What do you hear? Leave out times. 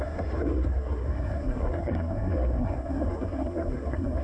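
Water churning and bubbling around a capsized small boat, heard underwater: a low steady rumble throughout.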